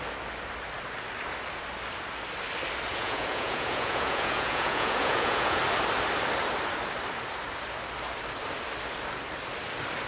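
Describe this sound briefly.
Sea waves washing onto the shore.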